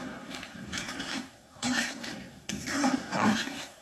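A metal spatula scraping and clinking against a metal kadhai, with irregular strokes as it stirs hot sugar syrup.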